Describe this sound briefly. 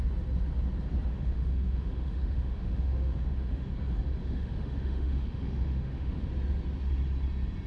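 Freight train of open-top hopper cars rolling past, a steady low rumble of wheels on rails that holds even throughout.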